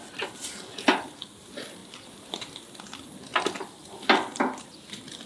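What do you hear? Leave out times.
Meat skewers grilling over hot charcoal: irregular crackles and pops from the embers and sizzling meat.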